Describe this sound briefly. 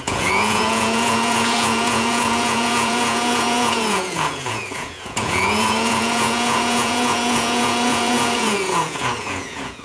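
Electric mixer-grinder (mixie) whipping tender coconut pulp with coconut water in its steel jar, in short runs. Already running.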